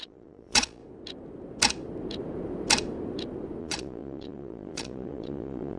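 Clock ticking: a sharp tick about once a second with a softer tock between, over a low rushing ambience that slowly grows louder.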